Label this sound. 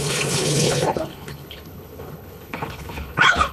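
water tap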